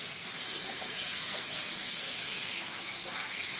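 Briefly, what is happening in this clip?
Steady faint background hiss, with no clear sound from the puppy.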